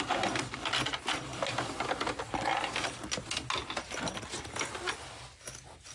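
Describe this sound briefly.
Domestic sewing machine stitching in short, uneven runs through a bulky fabric bag, with sharp mechanical clicks and fabric rustling.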